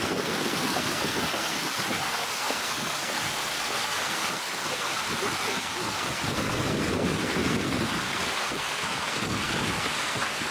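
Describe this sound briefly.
Water jets of a floor fountain spraying up from stone paving and splashing back down, a steady hiss of falling water.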